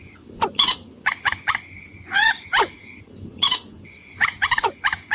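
Watercock and common moorhen calls from a bird-lure recording: a rapid, irregular series of short, sharp calls, several a second, over a steady high-pitched tone that drops out briefly midway.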